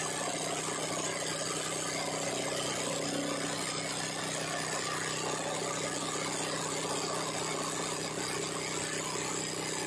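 Industrial sewing machine doing hand-guided embroidery, its motor running steadily and the needle stitching at a fast, even rate.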